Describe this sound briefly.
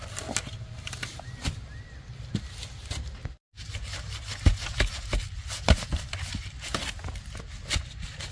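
Outdoor rural sounds.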